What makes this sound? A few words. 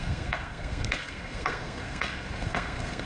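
knocking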